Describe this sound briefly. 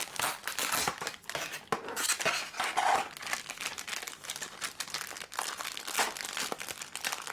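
Thin clear plastic packaging crinkling and crackling as it is handled and pulled apart, in three long stretches with quiet pauses between.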